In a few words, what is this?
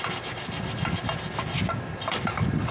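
scrubbing brush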